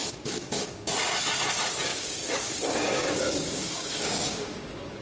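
Compressed-air blow gun hissing: a few short blasts, then one steady blast of about three and a half seconds that stops shortly before the end. It is blowing water out of a VW Golf IV's plenum under the windscreen cowl to dry it.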